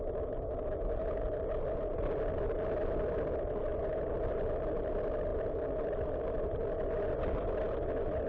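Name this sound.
wind noise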